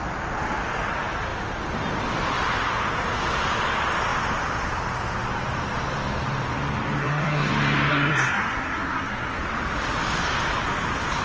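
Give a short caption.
Road traffic heard from a car driving through town: steady engine and tyre noise with other vehicles passing.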